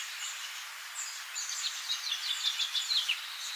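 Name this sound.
birds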